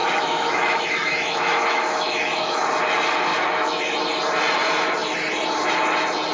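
County 1884 four-wheel-drive tractor's engine running hard under full load as it drags a tractor-pulling sled, a steady unbroken drone with slow swishing sweeps through the noise. Heard as playback of old video footage through a TV speaker.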